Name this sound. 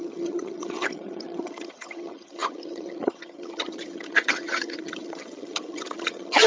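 drain pipe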